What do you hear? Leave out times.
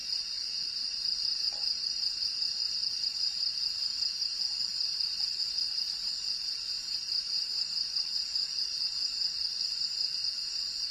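Night insect chorus: a steady, high-pitched, finely pulsing trill of crickets.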